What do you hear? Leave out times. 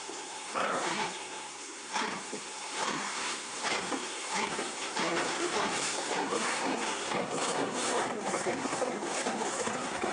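Steam tank locomotive No. 24 Calbourne, an LSWR O2 class, setting off.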